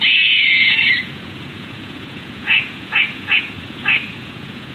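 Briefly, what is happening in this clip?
An animal calling.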